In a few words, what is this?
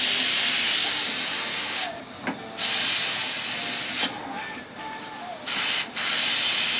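airbrush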